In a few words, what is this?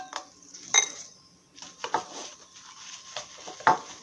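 frying oil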